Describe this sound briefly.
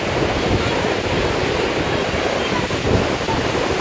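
Surf breaking on a sandy beach: a steady, even wash of waves.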